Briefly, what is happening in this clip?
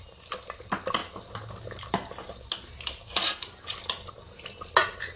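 Steel ladle stirring goat trotters in gravy in a pressure cooker pot: irregular clinks and scrapes of metal on metal, with the liquid sloshing.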